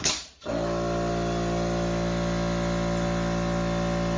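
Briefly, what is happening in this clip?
DeWalt pneumatic coil nailer firing nails into wooden door-frame lumber.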